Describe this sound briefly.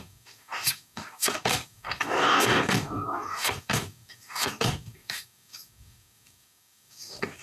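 Baseball cards being flipped off a stack by hand: irregular light snaps and flicks of card stock.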